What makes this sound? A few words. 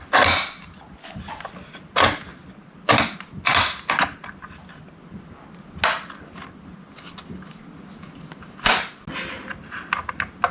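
transmission parts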